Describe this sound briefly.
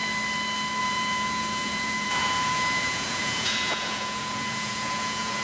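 Factory machinery running with a steady high whine over a hiss, with a few louder spells of high hissing.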